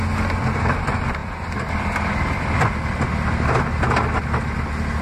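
Motor vehicle engine humming steadily as it drives along a dirt track, with a few short knocks and rattles near the middle.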